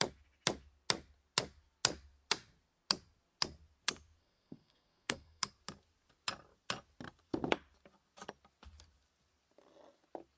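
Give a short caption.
Hammer tapping a steel punch to drive rusted shafts and pins out of an antique hand drill's cast gear frame held in a vise.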